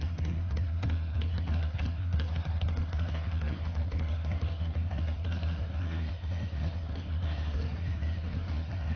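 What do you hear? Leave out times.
2006 Harley-Davidson Night Train's air-cooled Twin Cam 88B V-twin idling steadily with a loping, pulsing exhaust beat through its stock staggered dual pipes.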